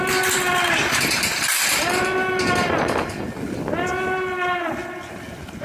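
A warning horn sounding four steady blasts, each about a second long and about two seconds apart. A short loud rush of hiss comes about one and a half seconds in.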